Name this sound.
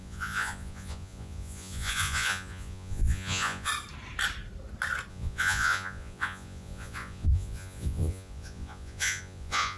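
dog brush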